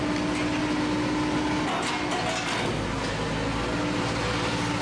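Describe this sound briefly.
Diesel engine of a Lühring road-rail excavator running steadily, its pitch shifting now and then as the machine works. Scattered sharp knocks and clanks come from its grab handling the old rails and sleepers.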